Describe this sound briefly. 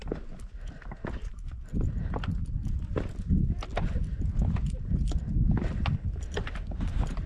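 Footsteps clacking and scuffing on loose rocks and boulders, with wind rumbling on the microphone.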